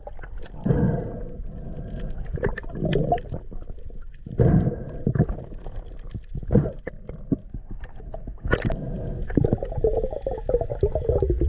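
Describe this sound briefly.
Muffled underwater sound picked up by a submerged camera: water rushing and gurgling in irregular surges, with scattered short clicks and knocks.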